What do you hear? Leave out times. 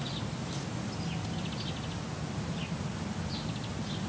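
Garden ambience: small birds chirping and trilling again and again, over a steady low background rumble.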